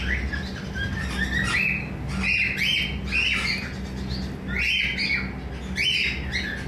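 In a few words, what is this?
parrot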